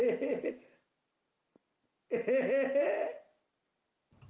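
Two short wordless bursts of a person's voice with a wavering pitch: one at the start and another about two and a half seconds in.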